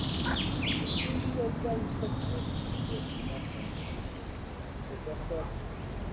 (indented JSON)
{
  "title": "Alanta, Lithuania, manor's park soundscape",
  "date": "2012-06-13 14:35:00",
  "description": "soundscape of Alanta's manor park: frogs, birds, people....",
  "latitude": "55.35",
  "longitude": "25.32",
  "altitude": "121",
  "timezone": "Europe/Vilnius"
}